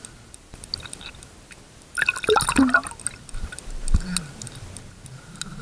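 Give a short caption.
Knocks and clicks of a camera in its waterproof housing being handled against a boat's rail.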